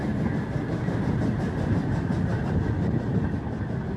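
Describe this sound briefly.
Narrow-gauge steam locomotive running toward and past at close range, its exhaust beat rapid and steady.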